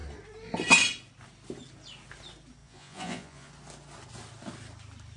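A loud, sharp metallic clank about half a second in, as a metal scoop knocks while shovelling chopped greens on a woven sack, followed by softer rustling and knocks as the sack is gathered up.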